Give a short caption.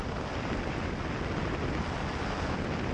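Steady drone of a single-engine light plane's propeller and piston engine in flight, mixed with heavy wind rushing over an outside-mounted GoPro's microphone.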